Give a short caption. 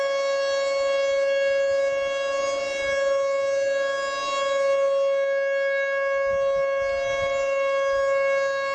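American Signal T-128 rotating dual-tone outdoor warning siren sounding a steady tone for its weekly test. The pitch holds steady while the loudness slowly swells and fades as the horn sweeps around.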